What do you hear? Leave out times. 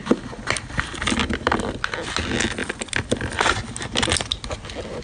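Plastic case of a power bank being pried apart by hand: irregular small clicks, creaks and crackles as the shell halves flex and the clips and double-sided tape holding the swollen battery give way.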